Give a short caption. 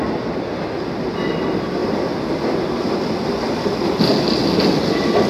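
New York City subway train pulling into an underground station and running along the platform.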